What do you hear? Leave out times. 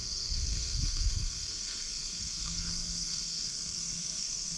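High, steady insect buzzing in summer woodland that drops out and comes back at cuts, with small handling clicks throughout.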